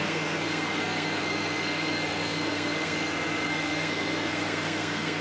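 Steady background hiss with a thin, high continuous whine and a low hum, with no distinct events.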